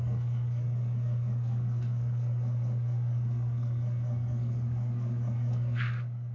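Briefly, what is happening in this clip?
Electric boat-lift winch motor running with a steady low hum.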